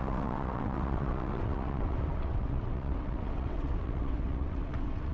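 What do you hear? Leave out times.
Wind rumbling over a bicycle-mounted camera's microphone, with tyre and road noise from riding over city paving and a bike lane.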